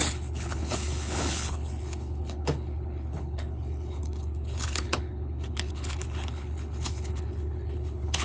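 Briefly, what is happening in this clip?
Foam padding and packing tape being pulled and peeled off an e-bike's frame and fork: rustling and scraping with scattered clicks and knocks, over a steady low hum.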